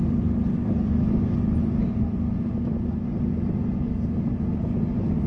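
Steady running noise heard inside a moving bus on a bridge: engine and tyre rumble with a steady low hum.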